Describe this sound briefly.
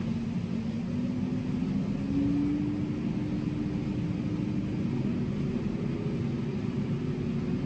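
Tractor engine running steadily under load, heard from inside the cab, with the combine harvesting alongside.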